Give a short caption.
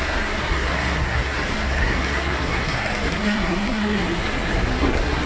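Doosan hydraulic excavator's diesel engine running steadily while working, a constant low drone with a tone that swells and eases as the boom and bucket move.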